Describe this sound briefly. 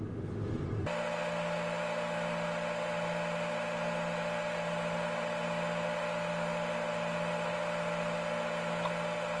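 Steady high whine of the hydraulics folding a Capello corn head on a Gleaner S97 combine, heard from inside the cab.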